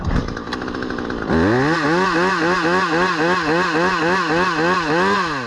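Petrol top-handle chainsaw starting up and idling, then revved to high speed for about four seconds, its pitch swinging up and down about twice a second, before dropping back to idle near the end.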